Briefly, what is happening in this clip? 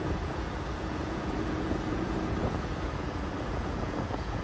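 Car driving along a paved road, heard from inside the cabin: steady low road and engine noise.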